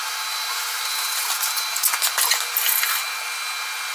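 A gloved hand taking hold of a plastic oil funnel, giving a few short rubbing clicks about two to three seconds in, over a faint steady hiss.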